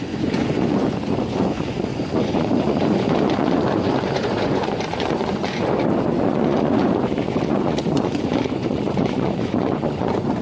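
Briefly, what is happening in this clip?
Riding noise of a mountain bike going fast down a dirt trail, heard from a chest-mounted action camera: steady wind rush over the microphone, tyre roar on the dirt, and frequent knocks and rattles from the bike over the rough ground.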